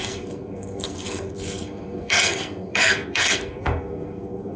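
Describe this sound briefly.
Kitchen knife dicing an onion on a plastic cutting board.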